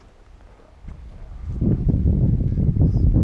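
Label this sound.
wind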